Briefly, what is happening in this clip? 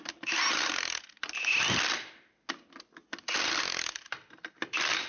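Milwaukee Fuel cordless impact wrench hammering lug nuts snug onto a steel wheel, in about six short bursts with brief pauses as it moves from nut to nut.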